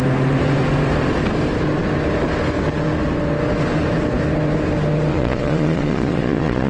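Snowmobile engine running steadily at cruising speed while the machine travels across snow, with a steady, unbroken hum.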